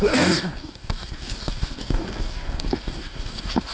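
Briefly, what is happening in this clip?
Mountain bike rolling fast down a leaf-covered dirt trail: the tyres run over dry leaves and dirt, the bike clatters over bumps in many sharp clicks and knocks, and wind rumbles on the microphone.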